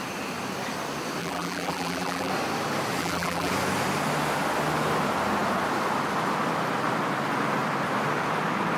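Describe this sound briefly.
Road traffic on a city street: cars passing by, the noise swelling and fading.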